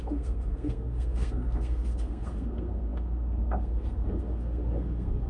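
Steady low hum of a yacht cabin, with a number of light clicks in the first few seconds and faint scattered sounds in the background.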